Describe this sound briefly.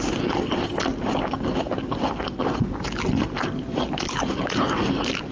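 Someone chewing crisp raw red apple, giving many small crunching and crackling bites that go on through the whole stretch.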